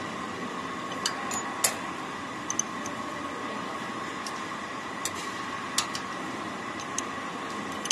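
Steady machinery hum with a thin high whine, and scattered light sharp clicks from hands working screws and a spring on a tipping machine's blade holder.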